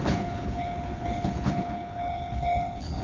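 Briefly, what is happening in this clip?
A Sotetsu Line electric commuter train passes at a level crossing, its wheels clattering over the rails.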